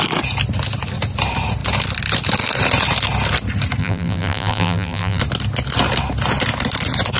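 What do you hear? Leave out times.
Plastic and foil packets of coloured powder crinkling and tearing in the hands, an irregular run of soft crackles as the powder is poured out over blocks of gym chalk, with a faint low hum underneath.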